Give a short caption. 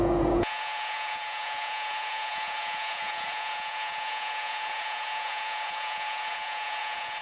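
Small wood lathe running steadily with resin pen blanks spinning on a pen mandrel, a constant motor hum with a held tone.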